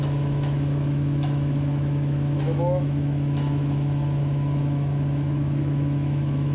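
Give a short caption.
A steady, loud, low mechanical hum with a fainter drone above it, unchanging throughout, like machinery or an engine running without let-up.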